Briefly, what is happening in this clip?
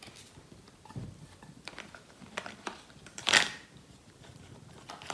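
Small plastic toys being grabbed, shifted and mouthed by a baby monkey: scattered faint rustles, knocks and scrapes.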